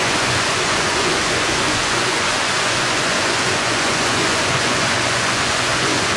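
A steady, even rushing hiss with no distinct events, like running water.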